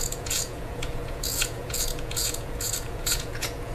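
Front drag knob of a Shimano Spirex 2500FG spinning reel being unscrewed by hand, giving a run of light, high-pitched clicks, about three a second.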